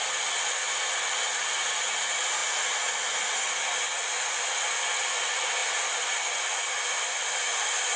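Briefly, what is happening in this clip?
Compressed air hissing steadily from an MSA Firehawk SCBA regulator in free flow, in three long runs.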